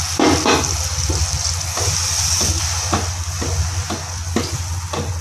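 Water poured into a hot pan of masala that has been fried until the oil separated, sizzling hard, while a wooden spatula stirs and scrapes the pan in regular strokes about twice a second. The sizzle fades in the second half.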